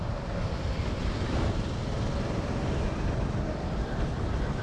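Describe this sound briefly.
Sodi RT8 rental kart's single-cylinder four-stroke engine running under race load.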